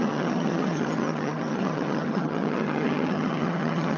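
Steady road traffic noise, an even hiss of passing vehicles.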